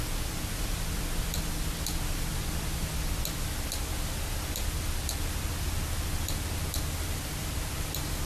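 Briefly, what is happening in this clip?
Computer mouse clicking: about a dozen faint, sharp clicks at irregular intervals, over a steady low hum.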